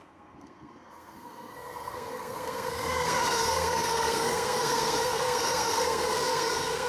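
TransPennine Express Class 802 bi-mode train passing through the station at speed. The noise builds as it approaches and is loudest as the carriages rush past, with a steady whine over the rush, then falls away near the end.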